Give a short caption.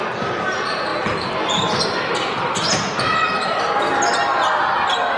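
Live basketball game in a large gym: a basketball dribbled on the hardwood floor, with players and spectators shouting and talking all through.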